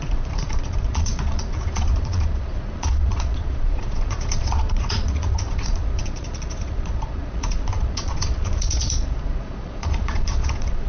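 Typing on a computer keyboard: irregular runs of keystroke clicks with short pauses, over a low steady hum.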